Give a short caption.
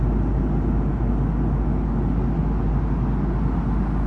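Steady low rumble and rush of an Airbus A330's engines and airflow heard from inside the passenger cabin, with no change in pitch or level.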